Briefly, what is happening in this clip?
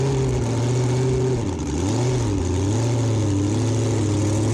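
Blown alcohol 484 Keith Black Hemi with a 14-71 Littlefield supercharger idling unevenly.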